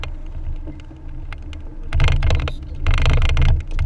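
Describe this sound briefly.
Steady low road rumble inside a car, broken by two bouts of rapid rattling and knocking.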